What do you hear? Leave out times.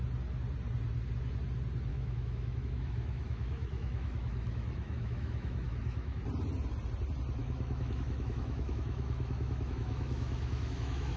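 Steady low rumble of vehicles echoing in a concrete underpass.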